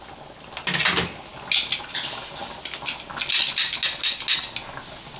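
Cookware and utensil clatter at a stovetop: scattered sharp clicks and knocks of a frying pan and kitchen utensils, with a quick run of clicks in the second half.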